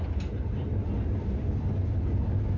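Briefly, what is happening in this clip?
Blackpool Balloon double-deck tram running along the track, heard from inside: a steady, loud low rumble of wheels and motors.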